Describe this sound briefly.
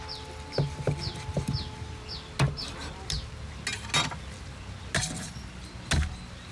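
Heavy knife or cleaver chopping on a cutting board.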